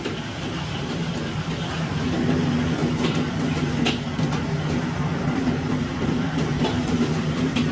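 Steady hum of a commercial kitchen's wok burner and ventilation, while a steel ladle stirs beef in a wok, clinking sharply against the wok a few times.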